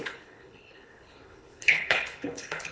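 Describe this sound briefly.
Two eggs cracked one after the other into a small ceramic bowl: a series of sharp taps and shell cracks, with short clicks as the shells are pulled apart.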